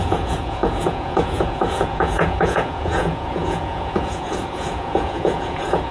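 Corner of a wet stick of square sidewalk chalk dabbed onto paper on a wooden table: a quick run of light taps in the first three seconds, then a few more near the end.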